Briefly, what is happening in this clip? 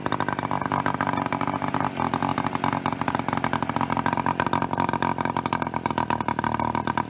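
Jawa Babetta 210 moped's 50 cc two-stroke single-cylinder engine running through an Akrapovič-badged silencer, revved a little above idle. The revs hold steady.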